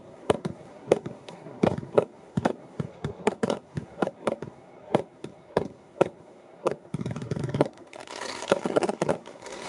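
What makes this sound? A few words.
fireworks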